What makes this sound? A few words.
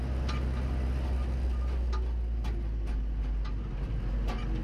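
tractor engine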